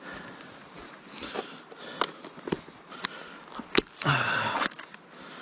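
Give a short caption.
Kayak being paddled on a river: water swishing and splashing from the paddle strokes, with scattered sharp knocks and clicks.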